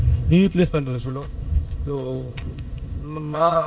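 Voices in a car cabin, with a long drawn-out vowel near the end, over the steady low rumble of the Nissan Magnite.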